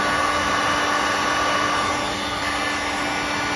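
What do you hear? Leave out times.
Heat gun running steadily, its fan blowing hot air with a constant whir and motor whine, while it reflows solder paste under small surface-mount resistors.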